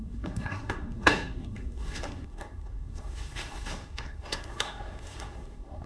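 Wiring harness and plastic connectors rustling and clicking against each other and the frame as the bundle is forced through a tight gap. One sharp click about half a second in is the loudest sound.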